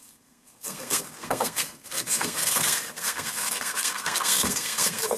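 Sheet of rigid foam insulation board being slid and dragged across a luan plywood base: a few knocks at first, then a long continuous scraping rub from about half a second in, with a thump near the end.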